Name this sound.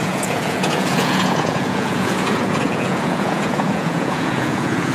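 waterfall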